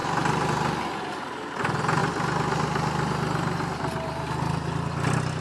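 Massey Ferguson tractor engine running as the tractor is driven. The engine gets louder about one and a half seconds in, and there are a few brief knocks.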